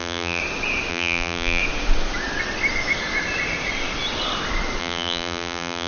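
Wild birds calling, with several short whistled notes and a few longer trilled phrases, over a steady low rumble.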